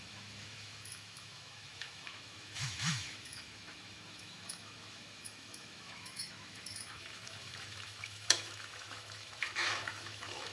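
Curry gravy simmering faintly in a steel kadhai, with a brief louder noise about two and a half seconds in. Near the end a spoon clicks and scrapes against the pan as the gravy is stirred.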